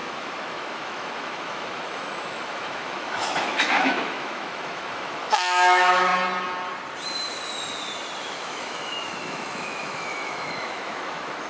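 A diesel locomotive's horn, an American-style air horn, sounds one blast of about a second and a half about five seconds in, over the steady running of idling locomotive diesel engines. A brief noisy burst comes about three seconds in, and after the horn a thin tone glides slowly down in pitch.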